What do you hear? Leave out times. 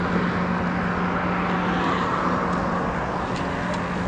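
A steady engine drone.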